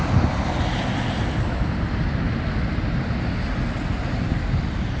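Wind buffeting the microphone in a heavy, uneven low rumble, over street traffic with car tyres hissing on a wet road; the hiss is strongest in the first couple of seconds.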